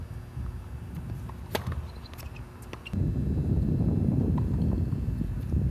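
Wind buffeting the phone's microphone, a loud low rumble that sets in about halfway through. Before it come a few sharp knocks of a tennis ball being bounced on the hard court, and near the end the crack of a racket striking the serve.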